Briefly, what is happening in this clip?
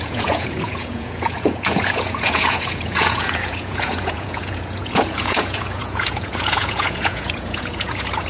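Water splashing and trickling as tilapia crowded in a net thrash at the surface and are handled by hand, with a few sharper splashes, two of them close together later on.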